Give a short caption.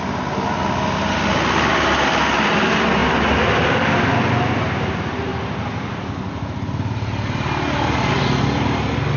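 Road vehicles passing close by one after another.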